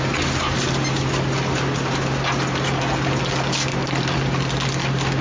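Scattered light clicks and taps over a steady low hum.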